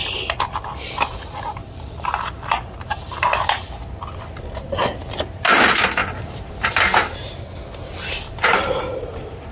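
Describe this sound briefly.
Plastic clips and LED strip boards being pried and snapped off a sheet-metal light-fixture tray: irregular sharp clicks and snaps.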